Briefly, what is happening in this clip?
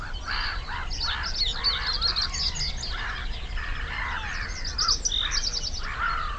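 Many birds calling at once, with geese honking among them.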